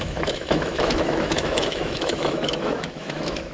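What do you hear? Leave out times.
Mountain bike riding over rocky singletrack: tyres crunching over dirt and rock, with the bike rattling and knocking over the rough ground.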